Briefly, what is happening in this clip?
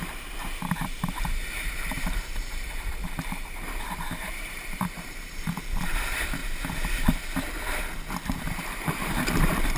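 Skis sliding and scraping over packed snow on a descent, the hiss swelling and fading with each turn, with scattered short knocks and a steady low wind rumble on the body-mounted camera's microphone.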